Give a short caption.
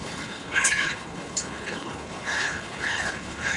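Crows cawing: single caws scattered through.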